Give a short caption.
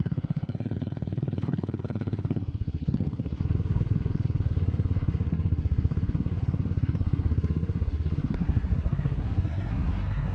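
Motorcycle engine pulling hard up a rough off-road climb, its note dipping and stepping up several times as the throttle and gears change.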